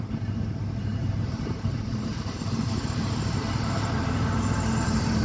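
CSX freight train's lead diesel-electric locomotives passing close, engines droning steadily and wheels rumbling on the rails, growing louder as the units go by.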